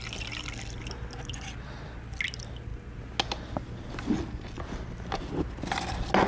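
Homemade vinegar-and-iron-filings wood stain trickling through a paper filter into a jar, then dripping, with scattered small clicks and one sharper knock about two-thirds of the way through.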